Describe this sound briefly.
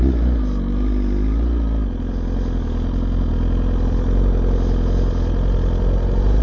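BMW S1000RR sport bike's inline-four engine heard from the saddle. It runs at low revs as the bike rolls slowly.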